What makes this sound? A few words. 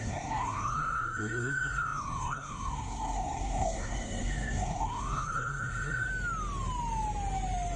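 siren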